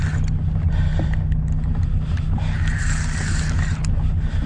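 Fishing reel buzzing in short spurts of about a second each, with a big barracuda on the line, over the steady low hum of the boat's motor running underway.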